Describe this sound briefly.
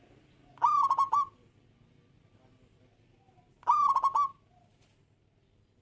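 Zebra dove (perkutut) cooing.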